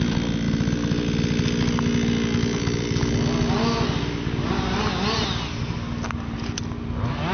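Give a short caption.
A small engine running steadily at constant speed.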